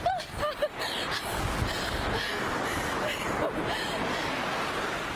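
Ocean surf washing up the beach: a steady rushing noise that holds at an even level after the first second.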